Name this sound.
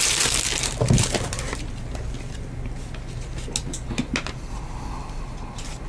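card pack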